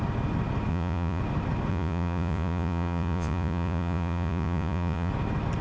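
Semi-truck diesel engine idling steadily: a low, fast, even rumble that doesn't change, heard through the glass of a cab.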